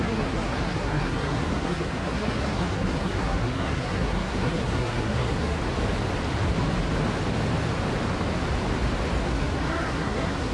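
Steady rush of shallow creek water running over a rocky riffle, an even noise with no break.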